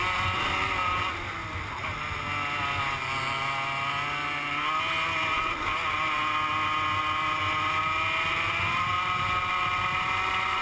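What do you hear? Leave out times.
Two-stroke 100cc kart engine heard from on board at racing speed.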